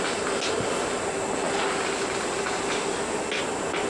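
Two short, sharp clicks about three seconds apart over a faint steady hum of background noise.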